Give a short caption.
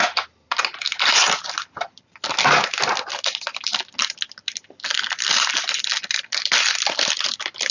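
A trading-card pack's wrapper being torn open and crinkled by hand, in uneven bursts of rustling.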